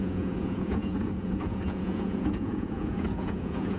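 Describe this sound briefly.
Caterpillar 320D excavator's diesel engine running steadily as the machine travels on its steel tracks, the track links clattering over gravel.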